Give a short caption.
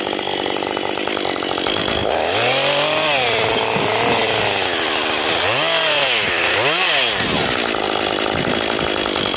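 Husqvarna 550 XP two-stroke chainsaw revving up and down again and again as it cuts branches off a felled fir.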